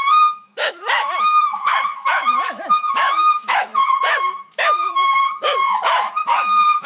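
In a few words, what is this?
dog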